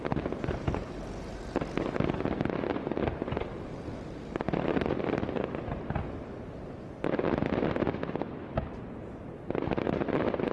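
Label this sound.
fireworks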